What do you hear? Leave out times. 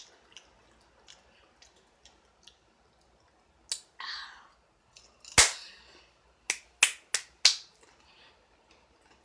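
A series of sharp clicks close to the microphone.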